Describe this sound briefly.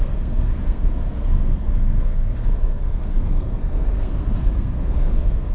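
Steady low rumble of the Sunflower Furano car ferry's engines and hull vibration under way, heard inside the ship, with a faint steady hum and a few faint clicks.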